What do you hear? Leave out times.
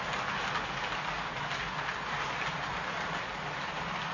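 HO-scale Roco model train running on the track.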